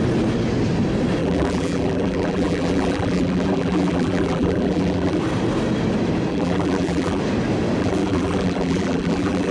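Freight train tank cars rolling past at steady speed: a continuous, loud rumble of steel wheels on rail that does not let up.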